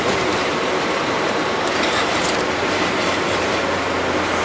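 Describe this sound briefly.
Steady engine and road noise inside the cab of a GAZelle light truck cruising on a highway, with a constant low engine hum under the tyre and wind rush.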